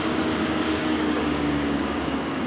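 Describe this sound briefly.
Table saw with a dado stack plunge-cutting a handhold in a wooden box panel: the spinning blade is raised up into the board, the motor's pitch dropping sharply as it bites.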